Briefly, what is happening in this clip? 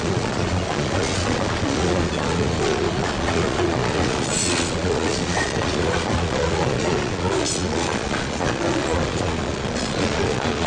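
Freight train cars rolling steadily past, their wheels clicking over the rail joints at irregular intervals.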